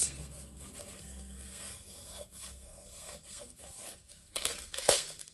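Hands rubbing and pressing a plastic sheet protector down onto silver leaf: a soft, steady rubbing, with a few louder, sharp plastic crinkles near the end as the sheet is handled.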